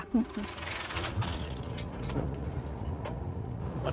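Railway track-laying machinery running: a steady engine rumble with a few sharp metallic knocks spread through it.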